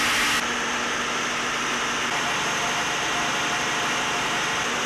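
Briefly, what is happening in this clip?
The boat's engine running steadily under load at about 1500 RPM in gear while tied up, heard close to the turning propeller shaft, with a few constant tones.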